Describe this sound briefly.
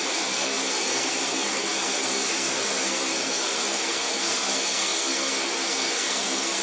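Steady drone and whine of flight-line machinery running, with several steady tones.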